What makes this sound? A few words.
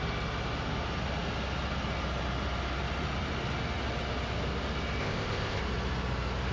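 truck engine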